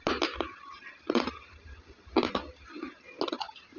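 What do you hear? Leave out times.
Close-miked eating of dahi vada, soft lentil fritters soaked in yogurt.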